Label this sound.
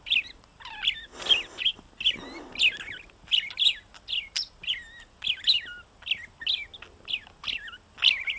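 budgerigar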